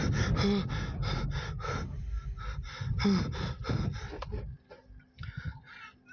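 A man panting and gasping fast and hard in panic, several breaths a second, inside a moving car over low engine and road rumble. The rumble drops away about four and a half seconds in, leaving faint hum and a few last breaths.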